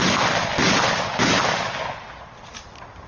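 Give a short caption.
Four shotgun shots.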